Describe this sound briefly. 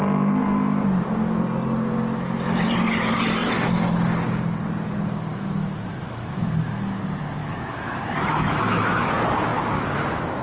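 Street traffic.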